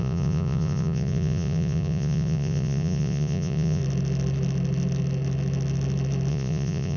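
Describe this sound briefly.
Small aircraft's engine and propeller droning steadily in cruise, heard from inside the cockpit.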